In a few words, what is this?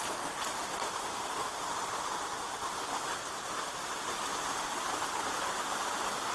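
creek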